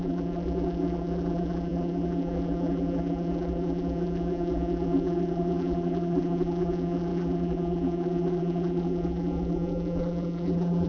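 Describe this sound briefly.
Coleman CT200U minibike's single-cylinder four-stroke engine running under load on the road.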